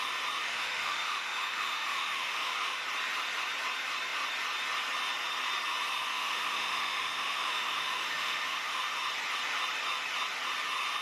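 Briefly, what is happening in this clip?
Conair 1875 handheld hair dryer blowing steadily on its cool-shot setting.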